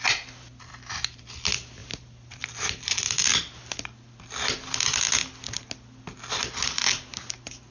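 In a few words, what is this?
sand crunching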